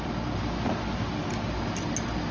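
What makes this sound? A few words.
hex key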